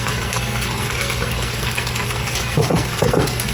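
Onions and peppers sizzling and bubbling in a hot pan as bottled Catalina dressing is poured in, with a few short glugs from the bottle about two and a half seconds in.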